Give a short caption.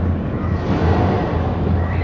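Birds calling over and over in short, repeated calls above a steady low rumble, the whole fading in from near silence.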